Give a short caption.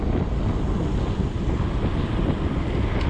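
Wind buffeting the microphone of a camera mounted on a moving bicycle, a loud steady rush of wind noise with road and tyre rumble underneath.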